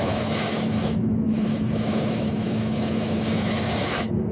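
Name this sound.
tire valve air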